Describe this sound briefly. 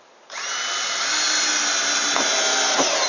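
Cordless drill running into the wooden boards of a dog house.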